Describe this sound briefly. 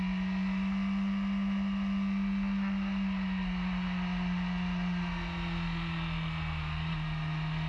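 Honda sport bike's engine running hard on track. Its pitch slowly rises and falls as the throttle is worked through the bends.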